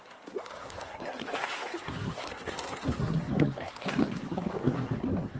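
Wind buffeting the microphone in irregular gusts, getting heavier about one and a half seconds in, over water noise and light splashing as a hooked trout is brought in.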